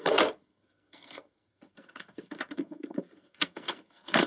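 Hand tools being moved about in a wooden toolbox: a loud knock just after the start, a run of irregular clunks and rattles, and another loud knock near the end.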